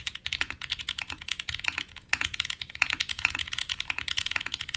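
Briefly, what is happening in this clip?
Rapid, continuous typing on a 40% custom mechanical keyboard with Gateron CJ linear switches, an aluminium plate and DCS keycaps, gasket-mounted on top and O-ring-mounted below. The keystrokes come in a dense, unbroken stream.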